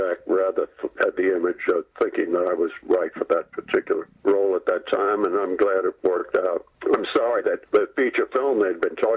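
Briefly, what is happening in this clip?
A person talking steadily over a telephone line.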